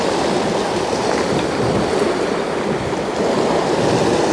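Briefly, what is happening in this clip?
Small waves washing onto a pebble shingle beach.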